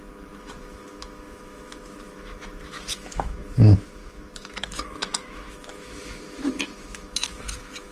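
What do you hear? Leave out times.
Small clicks and taps as parts of a lathe chuck are handled and fitted by hand.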